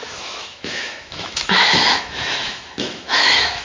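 A woman breathing hard from exertion during low side-to-side squat steps, heard close on a clip-on microphone: two or three noisy breaths without voice. A brief high squeak comes about one and a half seconds in.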